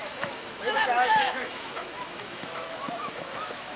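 Spectators' voices near the microphone, loudest about a second in and fainter near the end, over light wind and handling noise.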